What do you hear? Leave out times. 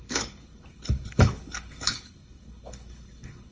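Knife and fork scraping and clinking against a plate while cutting a steak, in short scattered bursts with quiet gaps between.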